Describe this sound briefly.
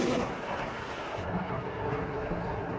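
Open sea water washing and lapping steadily.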